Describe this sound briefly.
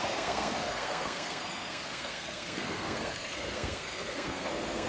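Heavy rain of a thunderstorm falling steadily, a constant hiss.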